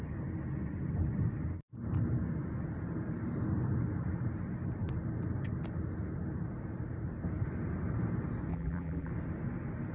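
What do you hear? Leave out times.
Steady road noise heard from inside a moving car: engine and tyres on a wet road, a dense low rumble.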